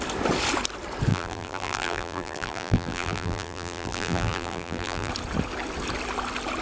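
Icy water in a hole cut in lake ice splashing and sloshing as a man lowers himself in from a ladder and swims, in irregular splashes that are loudest about half a second in.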